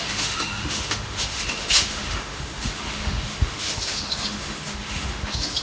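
A deck of oracle cards being shuffled by hand close to the microphone: irregular soft clicks and taps, with one sharper tap about three and a half seconds in. The shuffling is really loud on the recording.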